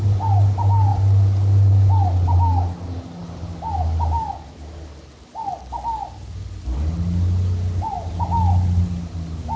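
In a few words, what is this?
dove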